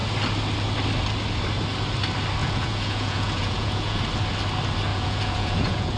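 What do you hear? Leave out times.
White 4-270 four-wheel-drive tractor's diesel engine running steadily under load as it pulls a strip-till bar through the field, with a constant low drone.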